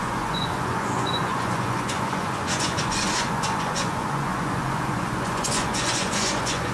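Eurasian red squirrel gnawing and crunching food: faint quick crunching clicks in two short runs, one near the middle and one about a second before the end, over near silence.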